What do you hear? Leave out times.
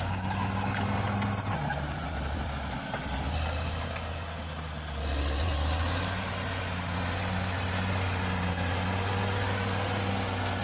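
Caterpillar D6R XL bulldozer's diesel engine running under load as the machine pushes soil and brush, its note dipping and recovering a couple of times.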